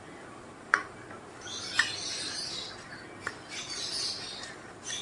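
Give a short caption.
Metal spoon stirring thick flour batter in a stainless steel bowl, with irregular clinks and scrapes of the spoon against the bowl.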